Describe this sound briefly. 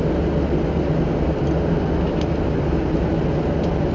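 Cabin noise of a Boeing 737-700 in cruise, heard at a window seat beside the wing and CFM56 engine: a steady drone with a low hum.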